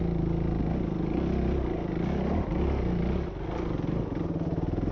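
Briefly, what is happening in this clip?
Suzuki RMX450Z dirt bike's single-cylinder four-stroke engine running at low revs on a slow trail ride.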